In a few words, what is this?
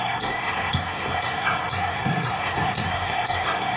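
chess move click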